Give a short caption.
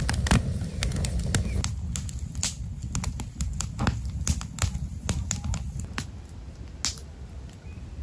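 Wood campfire of split logs and dry grass kindling in a barrel fire pit, crackling with irregular sharp pops.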